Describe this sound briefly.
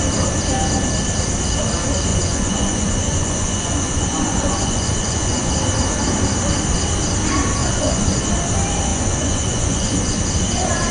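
Crickets chirping steadily in several high, pulsing tones over a constant low rumble.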